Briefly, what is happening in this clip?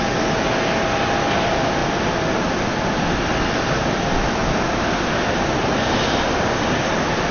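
Jet engines of an ANA Boeing 777-200ER climbing away after takeoff, a steady roar that slowly fades.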